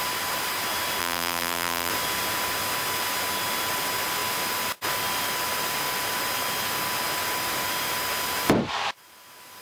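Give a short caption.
Steady hiss of a light single-engine airplane's cabin noise on final approach.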